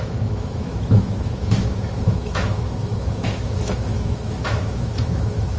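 Metal kitchen tongs clicking as they handle freshly fried sesame binangkal balls in a plastic colander: scattered sharp clicks, roughly one a second, over a low steady hum.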